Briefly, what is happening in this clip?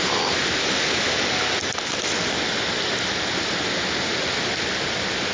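Steady rushing noise of wind and water over an open river.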